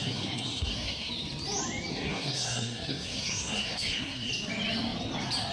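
Many small birds chirping and twittering at once, short overlapping calls throughout, with a single low bump a little under a second in.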